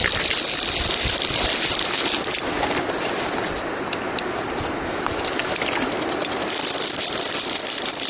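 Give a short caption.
Fly reel's click-and-pawl drag ratcheting in repeated bursts as a hooked trout pulls line off the reel. A low rumbling noise runs under the later bursts.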